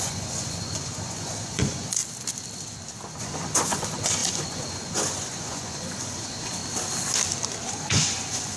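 Scattered knocks and thuds, about seven in all, a second or more apart, from the throwing games: bean bags and ladder-golf bolas landing, over a steady high background drone.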